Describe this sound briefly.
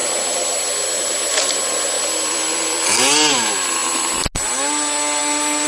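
Small motor and propeller of a radio-controlled airboat running continuously, its pitch rising and falling several times as the throttle is opened and eased off.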